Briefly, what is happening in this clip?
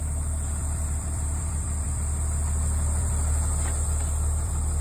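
Cummins diesel engine of a Blue Bird school bus idling steadily, heard from inside the bus.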